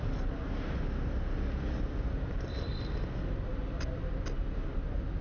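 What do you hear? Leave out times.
Instant noodles being slurped up in several short sucking draws, over a steady low street rumble.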